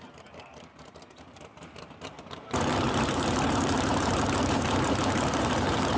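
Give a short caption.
V8 engine of an Outlaw Anglia drag car (Ford Anglia-bodied) revving hard during a tyre burnout.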